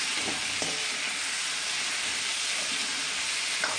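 Jackfruit and potato pieces sizzling in hot mustard oil in a kadhai while being stirred with a steel ladle: a steady frying hiss with a few faint strokes of the ladle.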